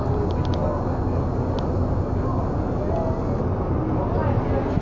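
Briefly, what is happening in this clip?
Outdoor ambience: a steady low rumble with faint, indistinct voices of people nearby and a few light clicks.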